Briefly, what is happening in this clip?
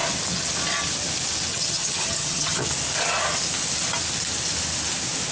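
A large cleaver-style knife slicing through a thick grilled pork chop on a wooden board.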